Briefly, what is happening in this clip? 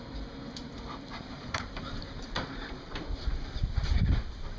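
Handling noise from a hand-held camera being carried: two sharp clicks.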